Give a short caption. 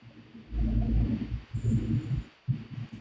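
Phone being handled close to its microphone.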